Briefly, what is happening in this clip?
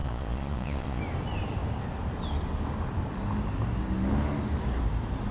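Street ambience of steady passing vehicle traffic, a dense continuous rumble, with a few short high chirps scattered through.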